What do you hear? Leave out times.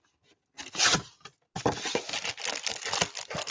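Plastic shrink-wrap being torn and crinkled off a cardboard Topps Chrome card box as its flaps are pulled open.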